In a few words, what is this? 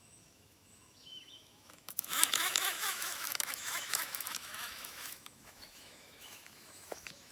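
handling noise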